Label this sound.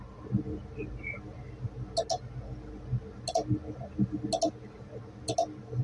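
computer mouse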